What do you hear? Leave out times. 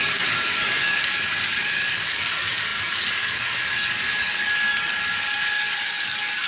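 N-scale model freight train rolling past. The Fleischmann Class 1600 electric locomotive's DCC sound decoder plays a steady electric-locomotive tone over the rattle of the wagons' wheels on the track.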